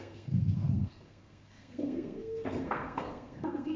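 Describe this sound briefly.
Girls singing a prayer in unison.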